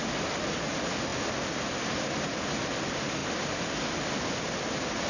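Waterfall pouring over rock ledges into a pool: a loud, steady, unbroken rush of falling water.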